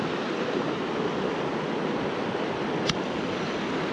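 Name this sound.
water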